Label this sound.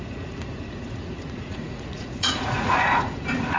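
peanuts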